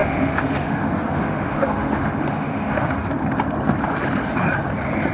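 Wind rumbling steadily on the microphone over water sloshing and thin lake ice crunching as a person in a drysuit heaves himself out of a hole onto the fragile ice edge. There are a few sharp cracks of breaking ice about a half, one and a half and three and a half seconds in.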